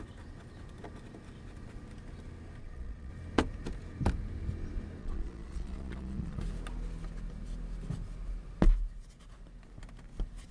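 Scraping and handling noises of a screwdriver fastening the plastic door sill trim over the car's floor carpet, with sharp knocks about three and a half seconds in and a louder knock about eight and a half seconds in.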